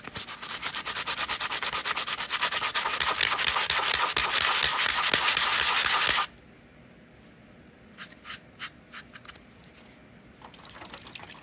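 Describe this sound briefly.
Hand wet sanding: small handling clicks while the sandpaper is wetted in a tray of water.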